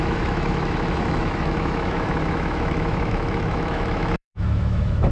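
Heavy vehicle engine idling steadily. Sound cuts out briefly about three-quarters of the way through, and after that the idle is louder and deeper.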